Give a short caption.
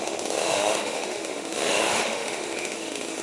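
A small two-stroke engine revving.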